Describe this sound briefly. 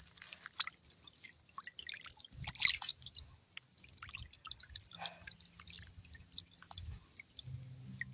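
Many small splashes, drips and smacks from a shoal of lambaris, small tetra fish, wriggling and snapping at biscuit crumbs in very shallow water at the bank, with a few louder splashes.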